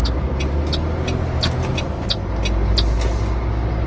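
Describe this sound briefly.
Heavy truck's diesel engine running with a steady low rumble, heard from inside the cab.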